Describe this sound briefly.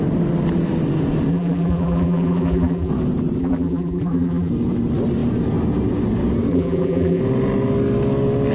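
Motorcycle engines running steadily on the move, with a low rumble underneath.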